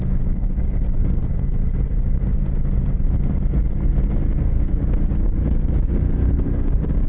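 Motorcycle engine running steadily at cruising speed, heard from the rider's seat, with wind rushing over the microphone.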